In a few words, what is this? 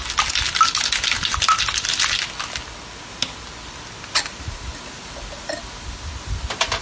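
cocktail shaker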